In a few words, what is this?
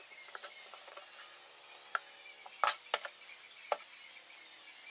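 hand tool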